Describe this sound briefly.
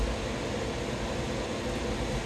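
A steady low mechanical hum runs throughout, with a few brief high-pitched vocal sounds.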